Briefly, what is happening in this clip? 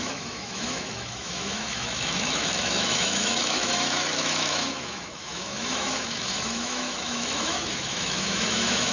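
Demolition derby truck engines revving over and over, their pitch rising and falling as the trucks push against each other.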